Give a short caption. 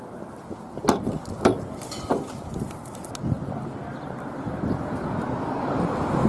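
Street ambience with wind buffeting the microphone, passing car traffic and people's voices. The sound changes abruptly a couple of times.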